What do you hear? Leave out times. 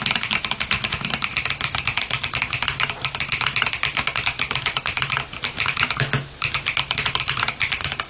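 Steady fast typing on a mechanical keyboard with Keychron Banana tactile switches: a dense stream of key clacks, broken by a few short pauses.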